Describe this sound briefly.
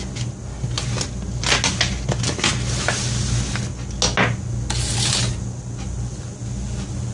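Hand handling of small tools and parts on a workbench: a precision screwdriver and other small items set down with several sharp clicks and taps, with two brief rustles of paper in between.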